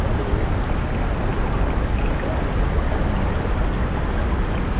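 River water flowing steadily past a stone embankment: an even rushing noise with a low rumble beneath.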